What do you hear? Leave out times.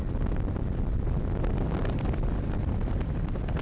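Heavy wind buffeting the microphone of a camera riding in a moving vehicle: a loud, continuous low rumble with frequent brief crackles, and vehicle and road noise underneath.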